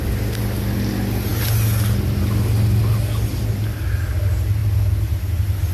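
An engine running steadily, a low, even hum.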